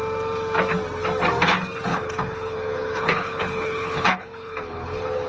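JCB 3DX backhoe loader working, heard from the cab: its engine and hydraulics run with a steady whine while the bucket digs out tree roots, with several sharp knocks and cracks through it.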